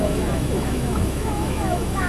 大坡池, Chihshang Township - under the trees
Many tourists under the trees, Very hot weather
Zoom H2n MS+ XY